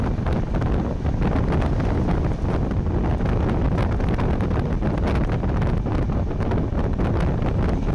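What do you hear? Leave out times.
Wind buffeting the microphone over the steady rumble of a fast-running LHB passenger train, with frequent short clicks from the wheels on the track.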